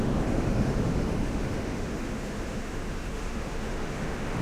Dinant, Belgium - Charlemagne bridge
Recording of the Charlemagne bridge from the inside. Reverb is very huge because of the long metallic caisson, where I walk. A bridge is not filled with concrete, its entierely empty.
29 September, ~10:00